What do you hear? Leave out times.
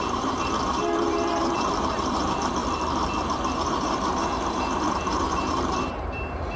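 BNSF diesel freight locomotives sounding their horn: a long blast.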